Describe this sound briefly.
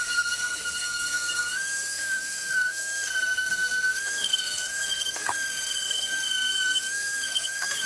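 Electric palm sander running on a wooden cutting board.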